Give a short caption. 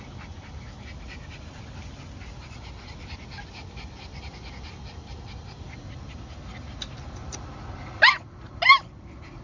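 Alapaha Blue Blood Bulldog puppies playing and panting.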